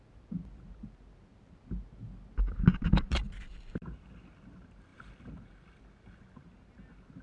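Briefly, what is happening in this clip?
Water splashing and lapping around a Wilderness Systems Tarpon 120 sit-on-top kayak as it is paddled through surf, with some wind on the microphone.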